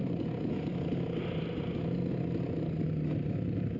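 2001 KTM 380 MXC two-stroke single-cylinder dirt-bike engine running steadily at low revs, its pitch holding nearly even.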